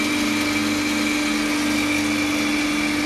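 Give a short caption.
Transformer oil filtration machine running.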